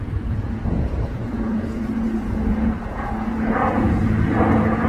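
Twin-turboprop airliner passing overhead: a steady propeller drone over a low rumble.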